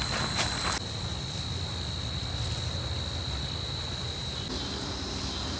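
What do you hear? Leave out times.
Insects chirring in a steady high trill.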